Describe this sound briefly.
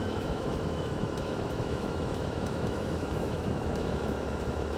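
Steady riding noise of a motorcycle on the move: the engine running at an even pace under wind and tyre noise.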